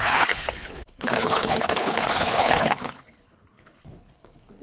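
Car tyre rolling over small plastic-capped juice cartons, crackling and crunching as they burst and squirt. After a short break, a dense crunching crackle runs for about two seconds and stops abruptly, leaving only faint ticks.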